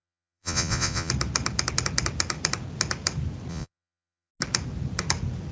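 Computer keys tapped in a quick run of about two dozen light clicks, then a few more clicks near the end.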